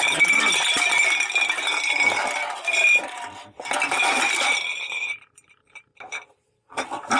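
Glass bottles and aluminium cans clinking and rattling against each other on cobblestones, dense and ringing for about five seconds, then only a few scattered clinks.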